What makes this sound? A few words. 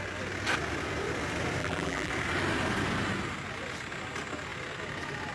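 ambulance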